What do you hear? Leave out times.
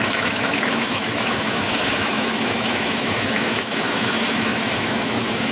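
Chunks of potato, pumpkin and cauliflower frying in mustard oil in a kadai, a steady sizzle.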